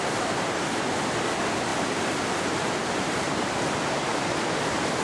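Steady, loud rush of fast-flowing water from a swollen stream and the small waterfall above it.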